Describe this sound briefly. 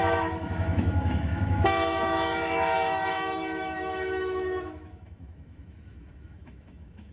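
Canadian Pacific diesel freight locomotive approaching with its engine rumbling louder, sounding its horn in the grade-crossing pattern: two long blasts, a short one.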